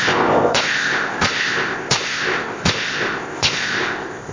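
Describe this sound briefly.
Webley MK VI revolver firing .455 Webley cartridges.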